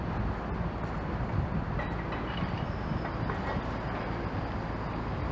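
Steady mechanical rumble with wind buffeting the microphone.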